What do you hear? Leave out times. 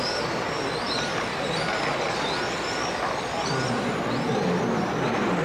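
Electric radio-controlled racing cars lapping an indoor track: several high motor whines rise and fall over and over as the cars accelerate and brake, over a steady hiss of hall noise.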